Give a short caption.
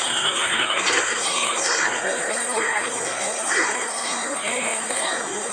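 A chorus of many wild birds calling at once: dense, overlapping short chirps and calls with no pause, over a steady background hiss.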